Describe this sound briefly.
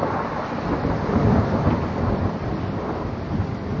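Thunder in a heavy storm with rain falling.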